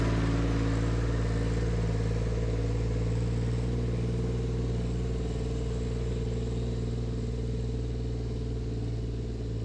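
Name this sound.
tractor engine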